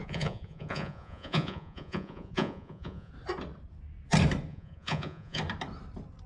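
Hand tool working on a Renault Sandero's front stabilizer link to force it out: a run of sharp, irregular metallic clicks and knocks, a few a second, with one louder knock about four seconds in.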